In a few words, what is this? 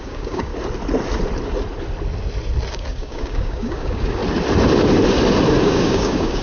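wind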